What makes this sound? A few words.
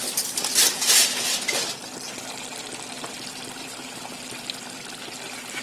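stirring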